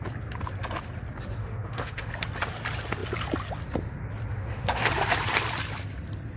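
Water splashing and sloshing with scattered clicks over a steady low rumble, with a louder stretch of splashing about four and a half seconds in and a short loud burst near the end.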